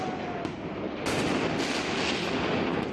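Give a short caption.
Fireworks and firecrackers going off all around: many sharp, irregular bangs over a constant din of further explosions.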